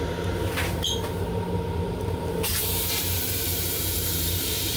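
Flush cycle of an LIRR M7 railcar toilet over the car's steady low rumble: a click and a short high tone about a second in, then about two and a half seconds in the rinse water starts with a sudden, steady hiss.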